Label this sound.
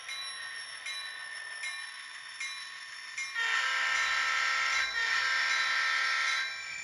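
model train horn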